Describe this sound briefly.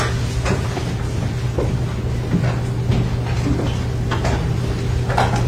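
Room tone with a steady electrical hum and scattered light knocks and clunks.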